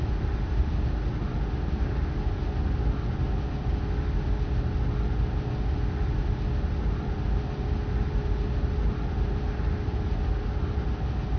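A steady low rumble with a few faint held tones above it, unchanging throughout.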